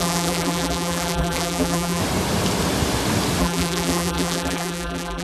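Heavy hurricane rain pouring down, a steady hiss that eases a little near the end.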